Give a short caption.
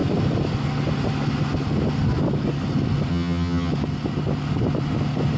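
Boat travel lift's engine running steadily with a constant low hum while the hoist holds a motor yacht in its slings.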